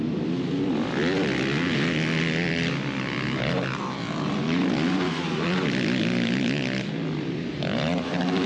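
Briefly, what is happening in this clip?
Racing ATV engines revving up and down as the quads run on a motocross track, the pitch rising and falling constantly.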